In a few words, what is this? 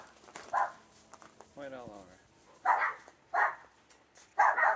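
dog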